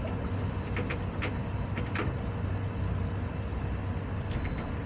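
Backyard hens foraging in wood-shaving litter: a handful of short pecking and scratching clicks, scattered irregularly, over a steady low hum.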